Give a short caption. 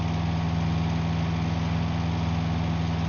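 Fordson Dexta tractor engine running steadily under load, driving a Jeulin bale chopper off its PTO as the chopper shreds and blows out straw.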